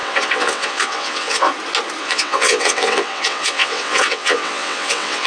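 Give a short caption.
A string of irregular light clicks and knocks from an aluminium rip fence and fence bar being shifted and set on a table saw's metal top.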